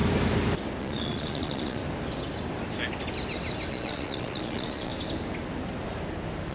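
Narrowboat engine running steadily with a low hum, which cuts off suddenly about half a second in. A small bird then sings a run of quick, high chirps and trills over faint outdoor background noise.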